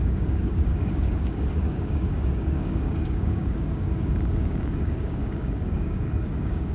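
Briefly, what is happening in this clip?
Steady low cabin rumble of a Boeing 787-10 taxiing after landing, the engines at idle and the wheels rolling on the taxiway.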